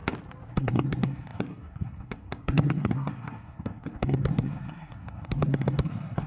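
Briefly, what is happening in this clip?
Blank-firing machine guns and rifles in a mock battle.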